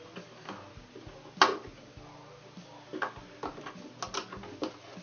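A handful of sharp plastic clicks and taps from hands working the RC crawler's plastic body and its pull-tab body clips. The loudest click comes about one and a half seconds in; the rest are spread over the following three seconds.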